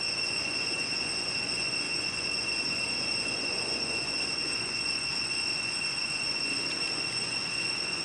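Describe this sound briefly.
Steady, unbroken high-pitched drone of an insect chorus, held at several pitches.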